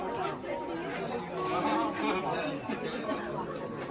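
Background chatter of many people talking at once, overlapping conversations with no single voice standing out.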